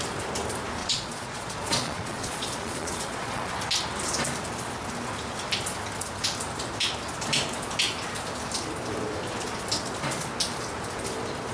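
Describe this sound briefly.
Steady rain.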